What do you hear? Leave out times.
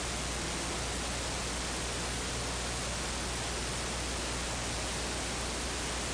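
Loud, steady static hiss across all pitches, with a low hum beneath it.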